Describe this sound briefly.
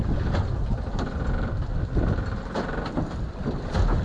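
Small boat's engine running steadily under wind and sea noise, with occasional sharp knocks and clicks.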